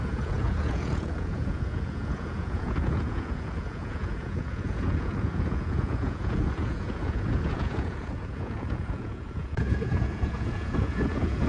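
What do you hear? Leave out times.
Engine and road noise of a vehicle travelling along a road: a steady low rumble with a faint whine that climbs slowly.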